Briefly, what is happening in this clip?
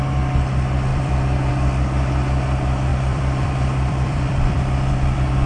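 Daewoo 75V mini excavator's diesel engine running steadily while it digs, a constant low hum.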